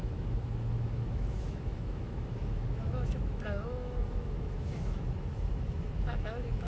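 Steady low road and engine rumble of a car driving, heard from inside the cabin.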